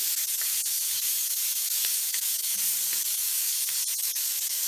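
Chopped onions, mushrooms and garlic sizzling steadily in bacon fat in an enameled cast-iron pot as they are stirred with a wooden spoon, with a few light clicks around a second in and again near the end.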